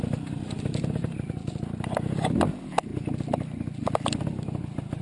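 Single-cylinder trial motorcycle engine running at low revs, its output dropping briefly about two and a half seconds in, with several sharp knocks and rattles over the top.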